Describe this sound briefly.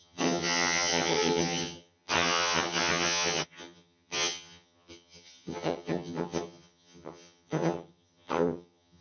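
Kitchen cabinet installation work: a string of wooden knocks, scrapes and clatter as cabinet boxes are handled and fastened.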